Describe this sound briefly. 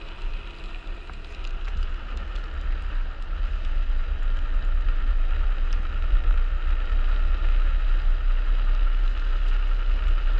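Wind rushing and buffeting over a helmet-mounted camera's microphone as an unpowered speed trike runs downhill, with a steady rolling hum from its wheels on asphalt.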